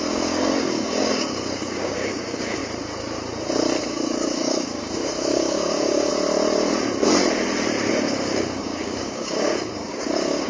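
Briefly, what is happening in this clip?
Dirt bike engine running and revving up and down as it rides over rough trail.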